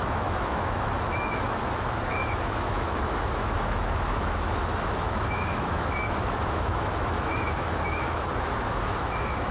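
Shallow stream flowing with a steady rush of water. A bird gives short, faint chirps several times, some in quick pairs.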